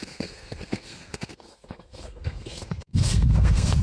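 Footsteps in snow, faint at first. About three seconds in the sound jumps to a loud low rumble with steps close to the microphone.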